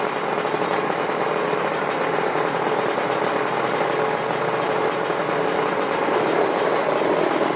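A drag-racing motorcycle engine running steadily at a fast idle, with a rapid, even exhaust pulse.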